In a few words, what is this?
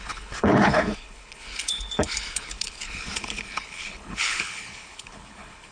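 breathing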